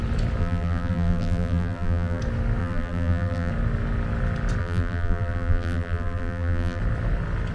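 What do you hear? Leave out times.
Diesel locomotive engine running steadily with a constant hum as the train pulls away, slowly fading. Occasional faint clicks are heard.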